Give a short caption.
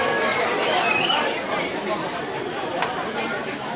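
Many voices of children and adults chattering over one another, with no single voice standing out.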